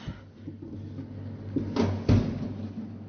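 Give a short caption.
A few knocks.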